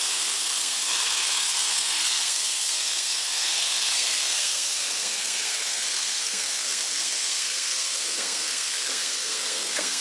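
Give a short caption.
8620-class steam locomotive No. 58654 pulling out of a station.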